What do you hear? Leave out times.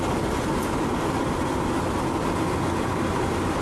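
Steady road and engine noise inside the cabin of a moving car.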